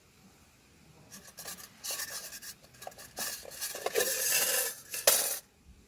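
Handling noises: irregular scraping and rustling with small clicks for about four seconds, then a sharp click near the end.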